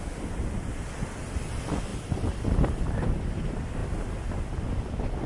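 Strong gusting wind buffeting the microphone over heavy surf breaking and washing up a beach, with irregular rises and falls in a constant rumble.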